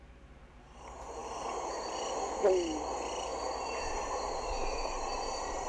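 Olive-backed quail-dove giving one short, low hoot that falls in pitch, about two and a half seconds in. It sounds over a steady forest background of high insect-like tones that comes in about a second in.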